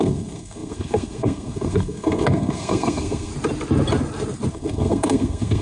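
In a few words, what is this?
handling noise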